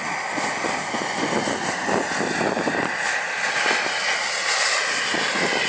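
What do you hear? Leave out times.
JetCat PHT3 model turboshaft turbine whining as it powers a radio-controlled helicopter in flight, with the rotor's rushing chop underneath.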